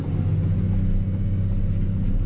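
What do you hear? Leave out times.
Volvo L60H wheel loader's diesel engine running under load while pushing snow, heard from inside the cab.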